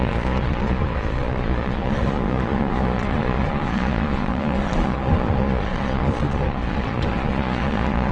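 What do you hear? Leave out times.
Mountain bike ridden at race speed: a steady rush of wind on the microphone mixed with the rumble of the tyres rolling, with no let-up.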